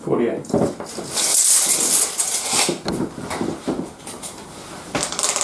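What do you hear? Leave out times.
Low room hum.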